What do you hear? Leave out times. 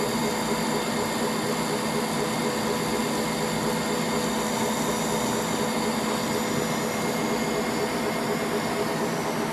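Metal lathe running while turning a steel shaft: a steady mechanical hum and whine from the spindle drive.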